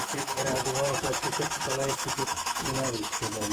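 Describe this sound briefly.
Ghost-hunting spirit box scanning radio stations: a loud, steady hiss chopped into rapid even pulses, with short snatches of voices breaking through.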